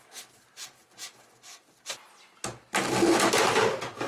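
Light plastic taps and handling noises, about two or three a second, then from about three seconds in a much louder continuous rattling rasp as the ribbed accordion plastic duct hose is pulled out to length.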